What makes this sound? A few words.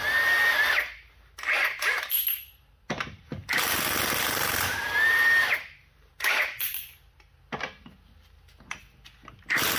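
impact wrench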